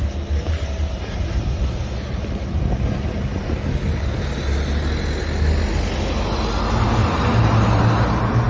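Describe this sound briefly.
A motor vehicle drives past.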